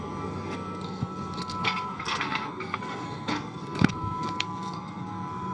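Steady hum of the International Space Station's cabin fans and equipment, with a thin steady whine over it, broken by scattered light clicks, knocks and rustles from movement through the module, the sharpest knock about three and a half seconds in.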